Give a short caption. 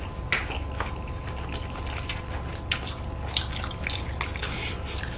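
Close-miked wet chewing and scattered small mouth clicks of someone eating jjajangmyeon (black-bean-sauce noodles).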